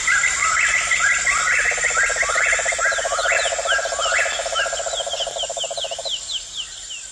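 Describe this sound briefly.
Night-time chorus of insects and frogs. A fast pulsing insect chirp comes first.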